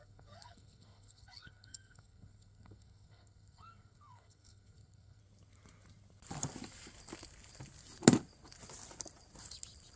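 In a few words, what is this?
kitten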